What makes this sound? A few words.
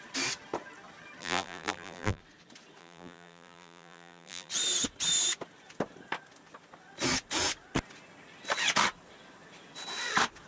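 cordless drill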